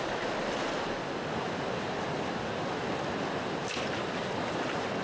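Steady rush of flowing creek water, with a single sharp crack about four seconds in: a bowfishing bow being shot at carp.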